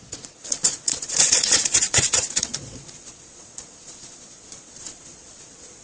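Small paintbrush scrubbing dry pastel colour onto a miniature clay disc: a quick run of soft, scratchy strokes between about a half and two and a half seconds in, then only a few faint ticks.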